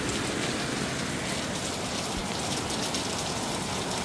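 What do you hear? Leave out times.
Steady rain falling and pattering on surfaces.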